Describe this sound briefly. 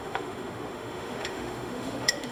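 Light clicks and taps against a glass dessert cup as chopped strawberry pieces are placed into it, about five in all.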